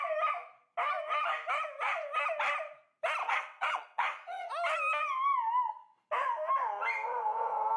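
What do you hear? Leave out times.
Australian cattle dogs howling together in high, wavering wails, mixed with sharp yips.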